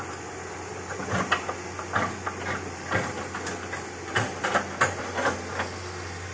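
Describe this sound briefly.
Hitachi excavator's diesel engine running with a steady low drone while its bucket and tracks crash through dense brush, giving repeated sharp snaps and knocks of branches and woody undergrowth breaking.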